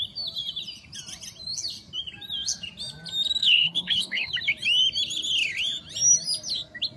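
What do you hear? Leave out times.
Oriental magpie-robin singing long phrases of rapid, varied whistles and chirps, with short pauses between phrases.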